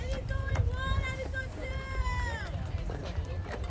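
High-pitched voices shouting in long, drawn-out calls, with wind rumbling on the microphone; the shouting stops about two and a half seconds in.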